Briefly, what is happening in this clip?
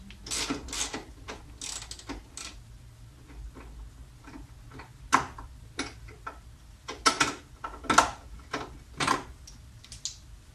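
A ratchet-type hand tool clicking as it undoes the fasteners holding a washer fluid tank.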